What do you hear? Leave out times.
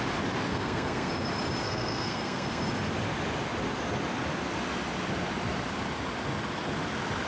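City trams running along their street tracks, with road traffic. It is a steady rolling rumble that eases slightly as the trams move off.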